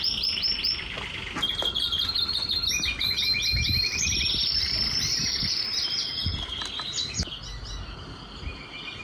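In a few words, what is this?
bird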